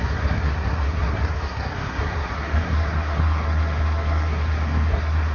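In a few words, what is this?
telehandler engine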